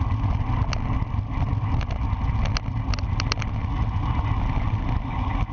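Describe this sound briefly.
Wind rushing over a bicycle-mounted camera's microphone while the bike rolls along at race speed, with a steady low rumble of tyres on the road and scattered sharp clicks and knocks from the bike.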